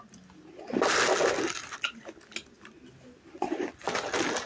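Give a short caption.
Ice crunching as it is chewed, mixed with a plastic bag crinkling as another chunk of ice is picked out of it.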